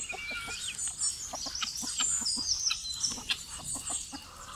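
Free-range chickens clucking, with many short, high bird chirps over them.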